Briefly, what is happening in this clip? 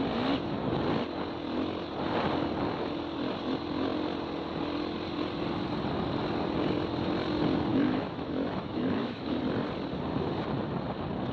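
Dirt bike engine running under load at trail speed, with rushing wind noise on the camera.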